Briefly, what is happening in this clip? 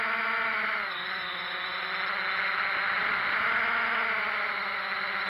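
Quadcopter drone's electric motors and propellers running, a steady buzzing whine over a rushing noise.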